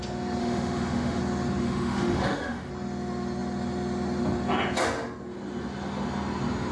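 A vehicle engine running at a steady pitch, played from a television's speakers and picked up in the room, with two brief sharp noises partway through.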